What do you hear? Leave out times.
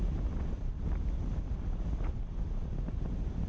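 Steady low rumble of wind buffeting the microphone, mixed with road noise from a moving car, with a few faint ticks.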